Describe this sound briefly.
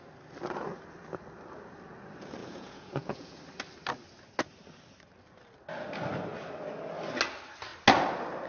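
Skateboard wheels rolling on concrete, with many sharp clacks of the board striking the ground as tricks are popped and landed.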